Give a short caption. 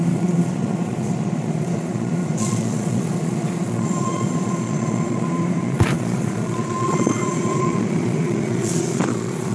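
An automatic tunnel car wash heard from inside the car. Its machinery runs with a steady hum and several steady whining tones, under surges of water spray and brushing on the car.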